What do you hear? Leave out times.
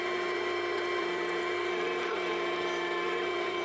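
Wooden kitchen knife slicing through a zucchini and knocking on a bamboo cutting board.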